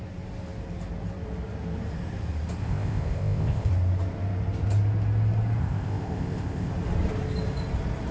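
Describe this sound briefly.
City bus pulling away from a stop and gathering speed, heard from inside near the front: its drive runs with a low rumble and a faint whine that rises in pitch as it speeds up, over road noise.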